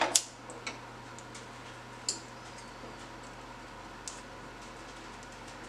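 A few sharp clicks from a hand lighter being worked to light a glass pipe, the loudest about half a second in and fainter ones spaced a second or two apart, over a steady low hum.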